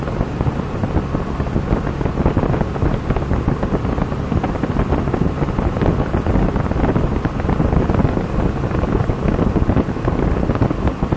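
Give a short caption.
Cessna 172's piston engine and propeller running steadily in cruise, heard inside the cabin with wind noise from the airflow over the airframe.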